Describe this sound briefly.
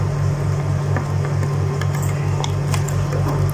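A steady low hum underneath scattered sharp clicks and taps as Fischer's lovebirds peck and crack seed at a clear plastic feeder and among seed spilled on a wooden table.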